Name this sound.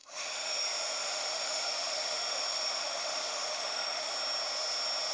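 heat gun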